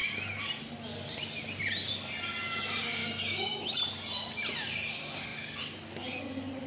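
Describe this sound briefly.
A flock of aviary parrots, lories among them, squawking and chirping in a dense, overlapping chatter of short harsh calls, with a faint steady hum underneath.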